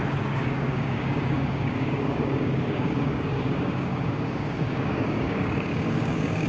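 Steady road traffic noise as vehicles pass along the street.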